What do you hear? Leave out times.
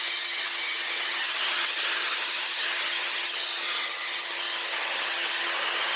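Angle grinder with a wire brush scrubbing a forged steel bar clean.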